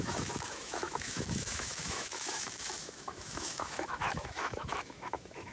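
A large dog breathing and moving close to the microphone in dry grass, with irregular rustling and crackling of the grass stems.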